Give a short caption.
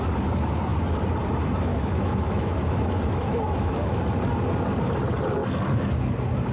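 Two drag-race cars running at the starting line.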